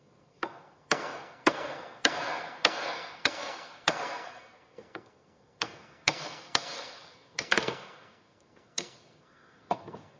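Hammer tapping a pin into a tractor levelling box: about fifteen sharp metal-on-metal blows, roughly two a second, each ringing briefly, with a pause near the end.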